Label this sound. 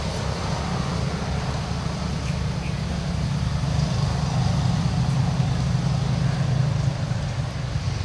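rumble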